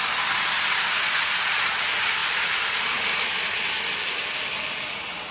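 Lionel O-scale toy steam locomotive and freight cars rolling past on metal track: a steady rushing rattle of wheels and motor that swells as the train passes close and fades as it moves away near the end.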